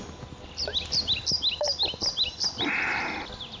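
A small bird singing a quick series of short, high chirps that each slide down in pitch, starting about a second in and lasting about two seconds. A brief soft rustle follows near the end.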